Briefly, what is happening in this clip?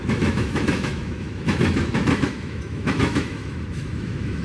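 Freight train cars rolling past, with a steady low rumble and steel wheels clacking sharply over rail joints.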